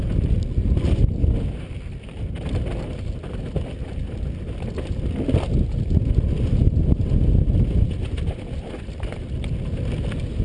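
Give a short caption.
Downhill mountain bike ridden fast down a dirt forest trail, heard from a helmet-mounted camera: a steady, loud rush of wind on the microphone and tyres rolling over dirt. A few sharp knocks from the bike hitting bumps.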